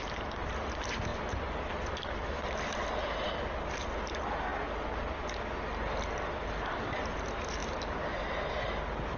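Eating sounds: chewing with scattered small wet mouth clicks, and fingers mixing rice on a steel plate, over a steady background hiss and low hum.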